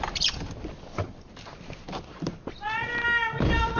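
A heavy thump about three and a half seconds in, over a high, drawn-out whine that starts shortly before it and holds steady; a few faint clicks and knocks come earlier.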